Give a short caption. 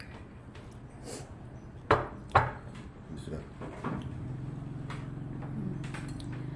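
Knocks and light clatter of dishes on a wooden dining table.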